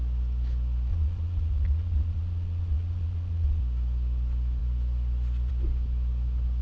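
A steady low hum with no other clear sound, broken only by a couple of faint ticks.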